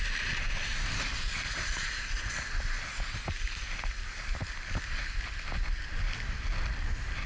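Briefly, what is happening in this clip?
Wind buffeting the microphone of a bicycle-mounted action camera while riding on wet asphalt: a steady low rumble under tyre hiss, with light clicks and rattles from the bike over the rough surface.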